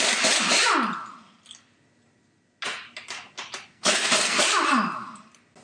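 Handheld impact wrench hammering in two bursts of about a second each, loosening the differential bearing cap bolts on a Dana 60 axle; each burst ends with the tool winding down in pitch. A few light metal clicks come between the bursts.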